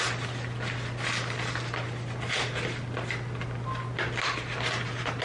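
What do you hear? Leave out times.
Paperboard snack-cake box being torn open and handled: irregular crinkles, crackles and small tears of the cardboard, a few sharper snaps among them.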